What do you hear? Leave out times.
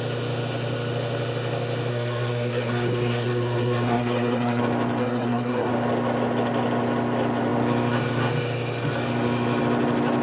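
Drill press motor running with a steady hum while the bit cuts into a welded-up metal plate.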